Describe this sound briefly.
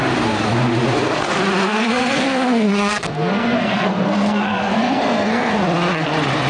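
World Rally Car engines, 1.6-litre turbocharged four-cylinders, revving hard with the pitch climbing and dropping through gear changes as the cars drive through a watersplash, over a hiss of spray. Several cars are heard in turn.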